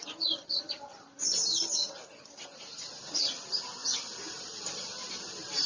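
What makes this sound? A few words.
bird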